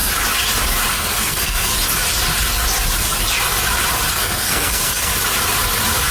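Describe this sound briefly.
Water running steadily in a tiled shower stall.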